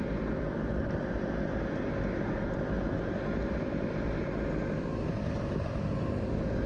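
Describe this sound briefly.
Engine running steadily at a constant speed, with a fainter whine rising and falling at times above it.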